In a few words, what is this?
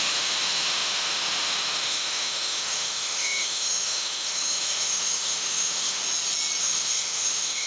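angle grinder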